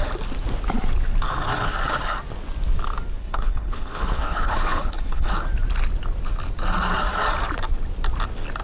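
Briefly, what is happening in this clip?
Spinning reel being cranked in repeated spells while a hooked channel catfish pulls against a bent rod, with a steady low wind rumble on the microphone.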